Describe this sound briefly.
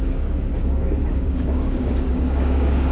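Passenger train running, heard from on board: a loud, steady rumble of the rail car rolling on the track.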